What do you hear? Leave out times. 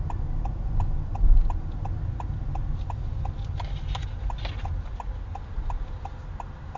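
Car's turn-signal indicator ticking steadily as the car signals and makes a left turn, over low engine and road rumble.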